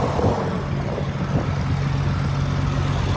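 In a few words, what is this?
truck engine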